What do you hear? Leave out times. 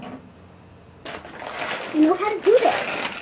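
Semi-sweet chocolate chips poured from a bag into a glass pie dish.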